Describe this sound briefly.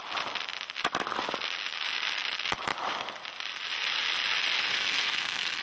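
Black Cat Razor Wire 12-shot consumer fireworks cake firing.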